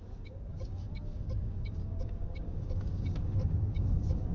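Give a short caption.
Toyota Prius plug-in hybrid being driven, heard from inside the cabin: steady tyre and road rumble.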